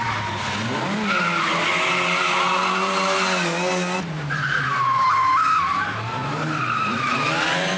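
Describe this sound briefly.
Rally car engine revving hard, its pitch rising and falling again and again as it accelerates and lifts through tight turns, with tyres squealing.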